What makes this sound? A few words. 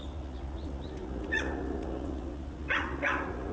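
dog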